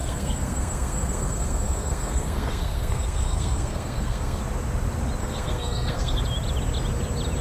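Wind rumbling on the microphone in open air, an even, steady noise, with a few faint high chirps a little past the middle.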